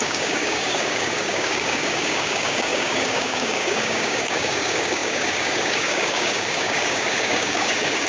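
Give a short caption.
Steady rushing of running water, with a few faint clicks.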